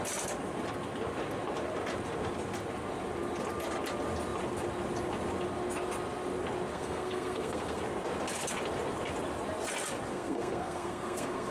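Tokyu Setagaya Line tram running along its track, heard from inside the car: a steady rumble of wheels on rail with a faint motor whine, broken by a few sharp clacks of the wheels over the track. The whine drops in pitch near the end.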